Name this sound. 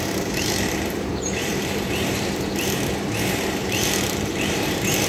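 city traffic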